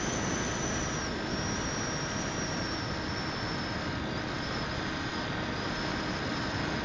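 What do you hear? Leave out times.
Electric motor and propeller of a Raptor FPV model plane, heard through its onboard camera: a steady high whine over dense wind and vibration noise.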